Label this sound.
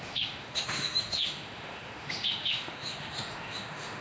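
footsteps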